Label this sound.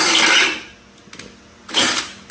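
cordless drill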